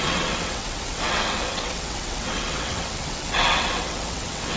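A woman's slow, calm breathing, faint: two soft breaths, the first about a second in and a shorter one near the end, over quiet room tone.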